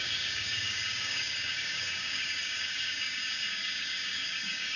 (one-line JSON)
{"title": "Taomi Ln., 桃米里茅埔坑 - In front of the temple square", "date": "2016-05-16 16:46:00", "description": "Cicadas cry, The sound of water, Traffic Sound, In front of the temple square\nZoom H2n MS+XY", "latitude": "23.94", "longitude": "120.94", "altitude": "524", "timezone": "Asia/Taipei"}